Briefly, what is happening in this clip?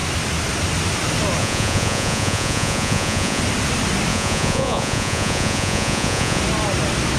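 Sgwd yr Eira waterfall in heavy flow, heard at close range from the ledge behind its falling curtain of water: a loud, steady rush.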